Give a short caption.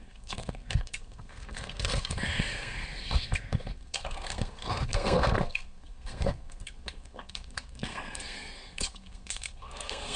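Close-miked eating sounds: crab legs cracked and snapped by hand, shell crunching and meat pulled from the shell, mixed with wet chewing and mouth smacks.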